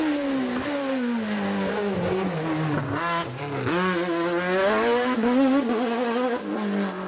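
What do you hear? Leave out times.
Hillclimb race car engines at full throttle, one car after another. The pitch climbs and drops sharply at each upshift.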